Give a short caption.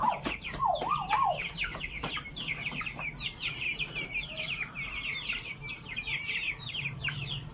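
A flock of young chickens peeping and cheeping nonstop in a high pitch as they crowd around a hand holding out food.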